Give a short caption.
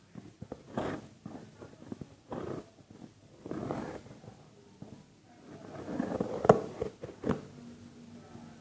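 Irregular rustling and scraping with scattered sharp clicks and knocks, from things being handled close to the microphone.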